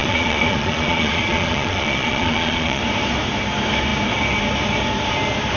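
Steady hum and hiss of a bank of aquarium tanks running, with a few faint steady tones in it from the pumps and filtration.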